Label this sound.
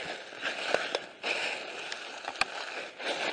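footsteps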